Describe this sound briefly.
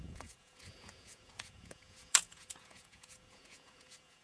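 Scattered sharp clicks and knocks of handling, a few of them loud.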